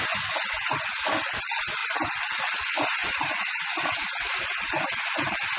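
Chopped tomatoes, coriander and chillies frying in a pan with a faint steady sizzle, while a wooden spatula stirs and scrapes through them in short, irregular strokes. One slightly louder knock of the spatula comes near the end.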